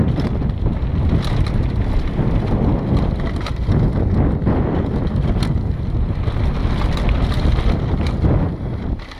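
Wind buffeting a GoPro Hero 3's microphone as a Specialized Demo 8 downhill mountain bike runs fast down a packed-dirt and gravel trail. Tyre noise and frequent clicks and rattles from the bike and loose stones sit under the wind. It goes briefly quieter for about a second near the end.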